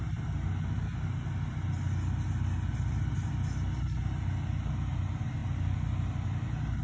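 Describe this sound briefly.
An engine running steadily with a low drone, with no change in speed.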